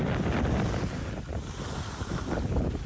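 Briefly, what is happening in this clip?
Wind buffeting the microphone during a downhill ski run, mixed with skis hissing and scraping over groomed snow in an uneven, fluctuating rush.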